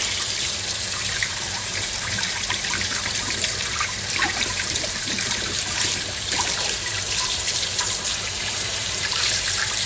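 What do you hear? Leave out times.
Kitchen tap running steadily into a sink during hand washing-up of dishes.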